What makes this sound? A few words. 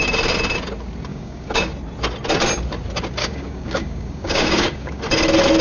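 hydraulic breaker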